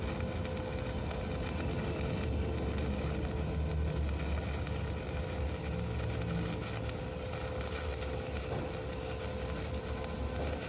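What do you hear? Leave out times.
Stick (SMAW) welding arc crackling steadily as a 2.6 mm LB-52-18 low-hydrogen electrode burns on a vertical 3G fill pass at about 100–120 amps.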